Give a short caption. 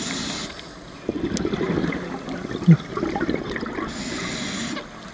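Scuba diver breathing through a regulator underwater in a slow, steady rhythm.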